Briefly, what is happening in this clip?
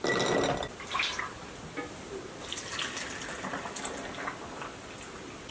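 Cubed potatoes going through a plastic funnel into glass quart canning jars.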